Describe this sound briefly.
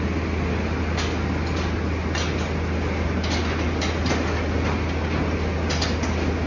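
Factory machinery running with a steady low hum and scattered metal clanks and knocks.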